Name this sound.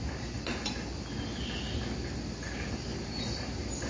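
boiling pot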